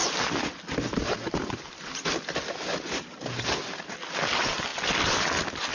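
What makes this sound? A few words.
sleeping mat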